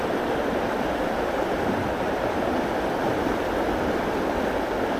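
Steady rushing of flowing stream water, an even noise with no distinct events.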